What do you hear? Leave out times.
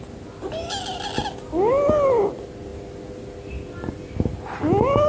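Young kitten meowing: several short calls that rise and fall in pitch.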